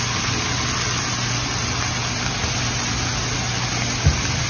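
Broccoli rabe and arugula sautéing in oil in a frying pan: a steady soft sizzle, with a faint low hum under it and one brief soft knock a little over four seconds in.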